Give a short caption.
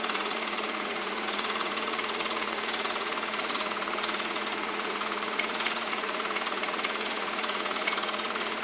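8mm film projector running steadily: a fast, even mechanical clatter over a constant motor hum.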